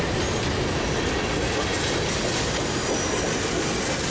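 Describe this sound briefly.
Freight train of covered hopper cars rolling past close by: a steady loud rumble and rattle of steel wheels on the rails.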